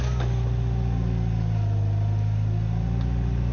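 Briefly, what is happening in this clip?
Bobcat 743B skid-steer loader's engine running as it works a grapple.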